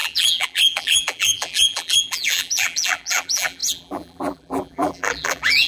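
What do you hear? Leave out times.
Javan myna singing.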